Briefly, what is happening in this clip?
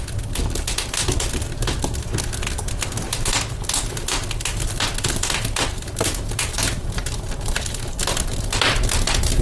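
Douglas fir logs burning in a fireplace, crackling with irregular sharp pops and snaps.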